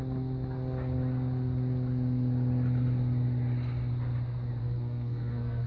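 Small engine running at a steady speed, a continuous drone that grows slightly louder; it comes from the portable engine-driven power unit for the hydraulic rescue tools.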